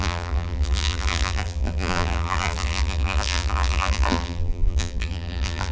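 Large kitchen knife cutting and scraping through a hard baked crust of coarse kosher salt and egg white, a run of gritty crunching scrapes with a sharper click about four seconds in.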